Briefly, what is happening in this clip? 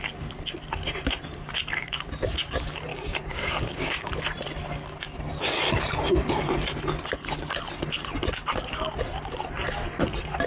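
Close-up eating sounds: wet chewing and lip-smacking of rice and dal eaten by hand, with fingers scraping a steel plate in irregular short strokes.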